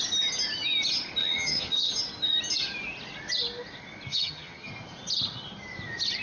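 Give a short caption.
Small garden songbirds calling faintly.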